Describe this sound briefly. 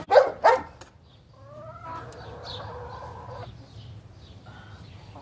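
Chickens calling.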